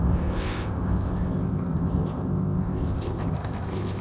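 Steady low hum of a boat motor with a few held tones, one dropping slightly in pitch about a second in, over a low rumble of wind and water.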